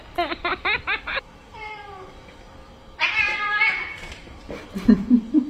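A cat meowing: a quick run of short calls, then one louder, longer meow about two and a half seconds in.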